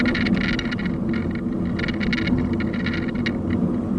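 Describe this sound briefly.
Traffic and road noise heard while riding along a street.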